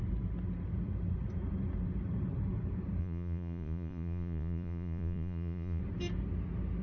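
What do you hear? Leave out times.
Steady low rumble of a taxi driving through traffic, heard from inside the car's cabin, with motor scooters all around.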